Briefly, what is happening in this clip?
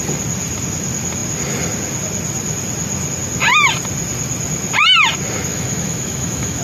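Newborn white kitten meowing loudly in high cries that rise and fall in pitch.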